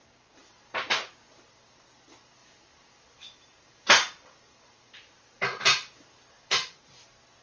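Five or six short, sharp knocks and clatters of parts and tools being handled in a workshop, spaced a second or more apart, the loudest about three and a half seconds in.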